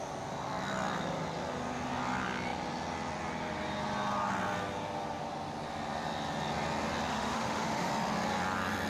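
A long column of vintage two-stroke mopeds riding past close by. Their small engines buzz together, swelling several times as groups go by.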